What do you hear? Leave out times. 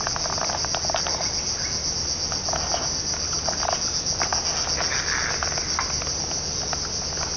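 A steady, high-pitched insect chorus of crickets or cicadas.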